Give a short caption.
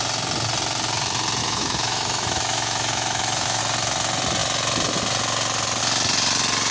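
Walk-behind power tiller's small engine running steadily with a fast rhythmic chugging while its rotary tines dig through dry soil.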